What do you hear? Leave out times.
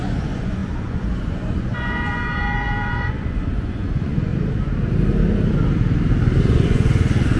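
Busy road traffic of motorcycles and cars running past.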